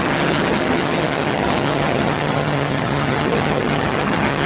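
Steady ambient noise with faint distant voices, one briefly audible about three and a half seconds in.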